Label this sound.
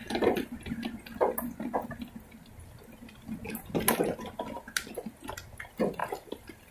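water drip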